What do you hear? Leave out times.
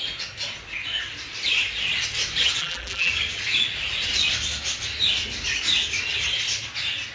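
A flock of budgerigars chattering continuously: a dense mass of high, scratchy chirps and warbles from many birds at once.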